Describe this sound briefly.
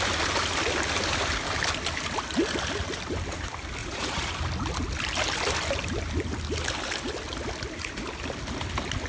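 Shallow seawater splashing and lapping around shoreline rocks, with water sloshing and gurgling as plastic bottles are dunked under the surface to fill with seawater.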